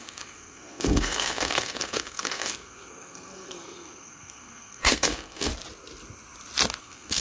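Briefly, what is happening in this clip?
An irregular run of sharp cracks and tearing noises, coming in clusters with short pauses between them, over a faint steady high tone.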